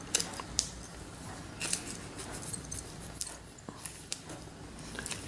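Knife blade cutting a slice off a two-component putty stick, with scattered small clicks and the rustle of gloved hands handling it.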